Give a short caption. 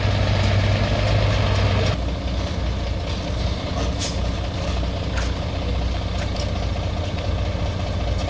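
Heavy diesel earthmoving engine running steadily.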